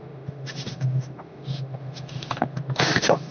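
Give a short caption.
Card box packaging being handled and opened.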